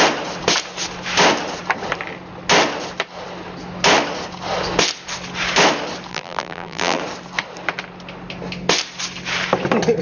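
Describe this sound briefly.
Gunfire from a 12-gauge shotgun loaded with 00 buckshot.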